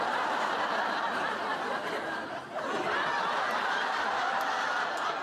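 Studio audience laughing: a burst of laughter that starts suddenly, dips briefly about two and a half seconds in, then swells again.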